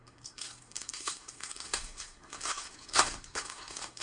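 Hockey card pack wrapper handled and torn open by hand: a run of irregular crackling rustles, loudest about three seconds in.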